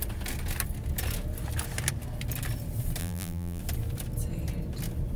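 Car driving along a rough, patched country road, heard from inside the cabin: a steady low rumble of tyres and engine with frequent small clicks and rattles.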